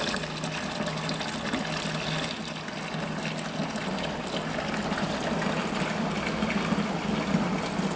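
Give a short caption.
Homebrewed witbier wort running steadily from a hose into a plastic fermenter bucket, splashing and foaming as it falls, which aerates the wort.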